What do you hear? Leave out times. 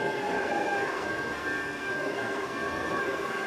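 Adelaide Metro electric train running past close by, a steady rumble of wheels on rail under several high whining tones that shift in pitch in small steps.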